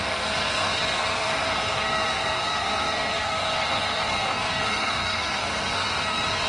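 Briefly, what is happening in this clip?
Handheld electric heat gun running steadily, its fan blowing with a constant motor whine and no change in pitch, drying freshly applied paint or texture on a craft piece.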